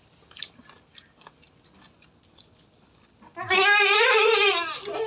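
Goat bleating: one long, loud, wavering bleat about three and a half seconds in, then a shorter one right after. Before it there are only faint clicks of chewing and eating by hand.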